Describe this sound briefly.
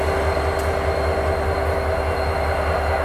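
EMD SD40-2XR diesel locomotive, a 16-cylinder turbocharged EMD 645, running alone past close by. Its deep pulsing engine drone grows louder as it passes.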